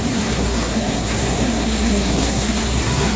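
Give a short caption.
Construction machinery running steadily during a concrete pour: a constant hum over a deep rumble.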